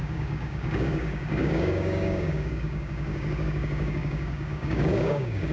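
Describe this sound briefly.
1996 Honda CBR600's inline-four engine idling steadily.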